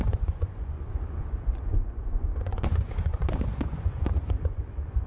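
Starmine fireworks barrage: a continuous low rumble of shells launching and bursting, broken by sharp cracking bangs, several of them close together about three to four seconds in.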